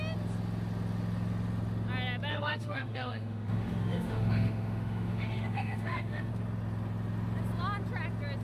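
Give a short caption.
Engine of a small farm tractor running steadily as it drives along.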